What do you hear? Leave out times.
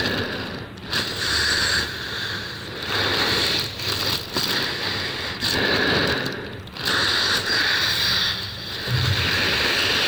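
Breathing inside a plastic bag worn over the head, each breath swelling and fading irregularly with the plastic crinkling.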